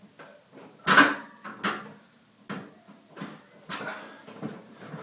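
Stiebel Eltron CK15E wall heater's metal housing being handled against its wall bracket: a sharp clatter about a second in, then a string of lighter knocks and scrapes.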